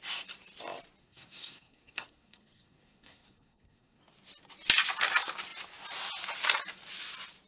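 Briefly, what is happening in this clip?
Sheets of patterned paper rustling and sliding over a cutting mat as they are handled.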